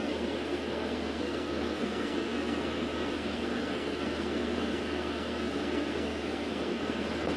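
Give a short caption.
Steady background hum and hiss of a running machine.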